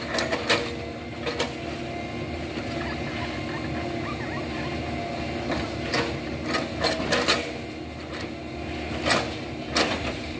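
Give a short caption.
Hitachi hydraulic excavator's diesel engine running steadily under load, with sharp knocks at irregular intervals, sometimes two close together, as its chipping knife bucket chops into a felled oil palm trunk.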